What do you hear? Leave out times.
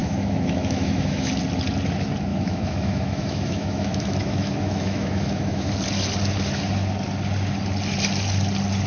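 Boat engine running at a steady speed, a deep, even drone with water and wind noise over it.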